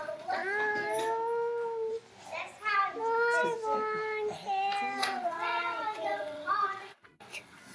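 A young child singing in a high voice, holding long notes that slide between pitches, in a few phrases with short breaks between them.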